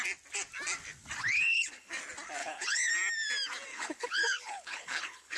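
A flock of ducks calling, many quick short calls one after another, with a few longer high, arching cries about one and a half, two and a half and four seconds in.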